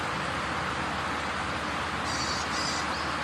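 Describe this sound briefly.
Steady hissing background noise of an open-air market.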